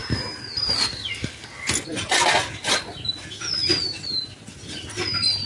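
A bird calls several times with a short falling whistle. About two and a half seconds in comes a brief scraping hiss, the loudest sound here, as a match is struck to light a clay mud stove (chulha), with a few light clicks around it.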